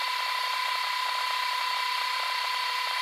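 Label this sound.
grinder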